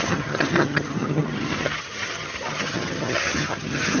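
Footsteps through snow-covered dry grass and weeds, with clothing rustling and wind on the microphone.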